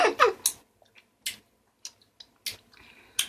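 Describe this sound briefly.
Wet mouth clicks and smacks of children chewing sour gumballs.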